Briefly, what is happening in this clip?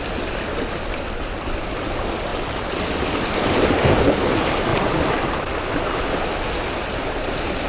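Sea swell washing over rocks at the water's edge: a steady rush of surf.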